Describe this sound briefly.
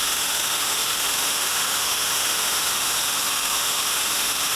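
An engine idling steadily, a constant drone with an even low throb.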